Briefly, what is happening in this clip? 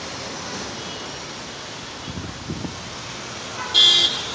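Street traffic noise with vehicle horns honking: several short toots.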